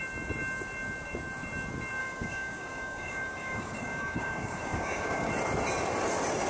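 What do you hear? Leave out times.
Amtrak Pacific Surfliner passenger train sounding its horn in two long blasts as it approaches.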